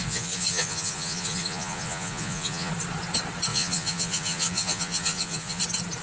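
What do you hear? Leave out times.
Ginger and garlic sizzling in hot oil in a steel wok, stirred with a metal spatula that clicks and scrapes against the pan, over a steady low hum.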